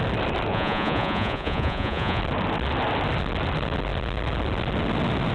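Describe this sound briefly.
Steady, loud wind rushing over the microphone on a downhill ski run, mixed with skis scraping over the snow.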